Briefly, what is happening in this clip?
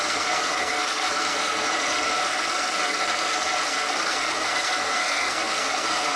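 Battery-powered motor of a 1968 Suzy Homemaker toy washing machine running steadily, driving its agitator through the wash water.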